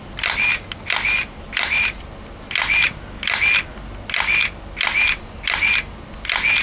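Canon EOS 500N film SLR firing its shutter over and over, about nine releases, apparently at its fastest speed of 1/2000 s. Each release is a quick double click with a brief whir.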